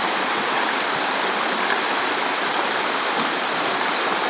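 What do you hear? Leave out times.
Shallow river running steadily over stones and gravel.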